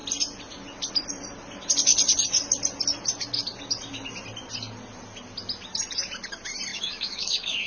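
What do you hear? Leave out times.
Juvenile European goldfinches twittering: rapid, high chirps in dense clusters.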